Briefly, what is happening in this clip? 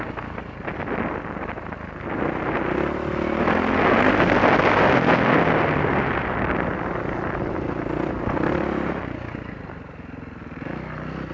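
Dirt bike engine revving up and down as the rider works the throttle around a motocross track.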